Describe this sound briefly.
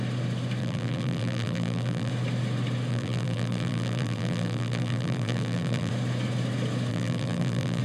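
Case International 1680 Axial-Flow combine harvesting soybeans: a steady, deep diesel engine drone under a broad mechanical rush, growing gradually louder as the machine comes closer.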